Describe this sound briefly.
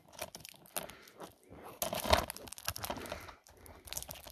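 Plastic shrink-wrap being torn and crinkled off a DVD case, in irregular bouts of crackling separated by short pauses.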